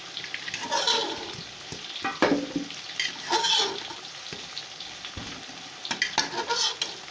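Boiled beef pieces sizzling as they are dropped into hot oil with a fried onion, spice and yogurt masala. The steady hiss flares up in louder spurts every second or two, with a few short knocks.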